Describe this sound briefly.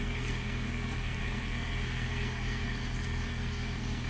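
Diesel engine idling steadily, an even low hum that does not change pitch.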